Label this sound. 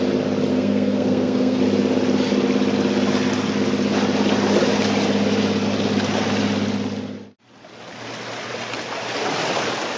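drone and waves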